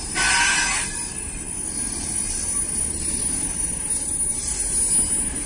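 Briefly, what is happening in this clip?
Container freight train's flatcars rolling past on the rails, wheels running on the track with a thin, high-pitched squeal that comes and goes. The sound swells and dips as the cars pass.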